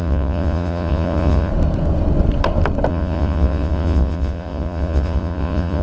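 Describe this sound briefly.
Steady low wind rumble on a bicycle camera's microphone while riding, with road and tyre noise underneath.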